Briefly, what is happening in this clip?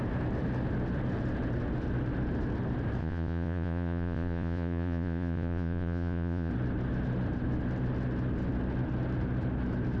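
Honda VFR1200X's V4 engine running at a steady cruising speed, holding one pitch, under steady wind and road noise.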